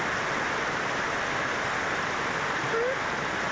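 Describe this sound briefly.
Steady rushing of flowing water, an even hiss that does not change.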